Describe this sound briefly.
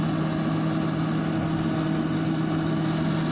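Komatsu PC350 LC excavator's diesel engine running steadily at a constant pitch as the machine tracks down off a low-bed trailer.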